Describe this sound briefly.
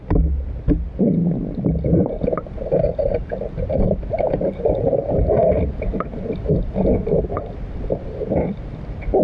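Muffled, irregular water sloshing and gurgling in a steady stream of short bursts, with a few sharp knocks.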